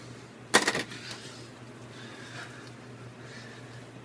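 A quick cluster of sharp clicks and crackles about a second in, from spilled saltine crackers being handled, then faint rustling in a quiet room.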